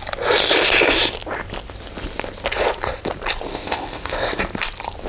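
A man biting into a fried chicken piece and chewing it, crunching loudest about half a second to one and a half seconds in, then a string of small wet chewing clicks and smacks.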